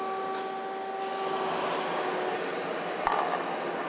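Retrotec duct-testing fan running with a steady whine over a rush of air. The whine fades out about two seconds in, leaving the airflow noise, and a single click about three seconds in as the flow ring on the fan inlet is changed back to the mid-range.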